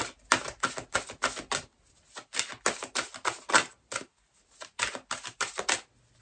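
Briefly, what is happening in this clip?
A deck of oracle cards being shuffled by hand: runs of quick clicks with short pauses between.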